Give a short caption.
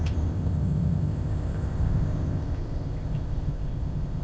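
Peterbilt 379 semi truck's diesel engine running steadily at highway speed, heard from inside the cab.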